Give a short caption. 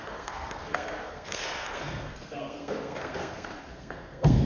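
Table tennis ball clicking off bats and the table in rallies, a quick run of sharp pings between pauses.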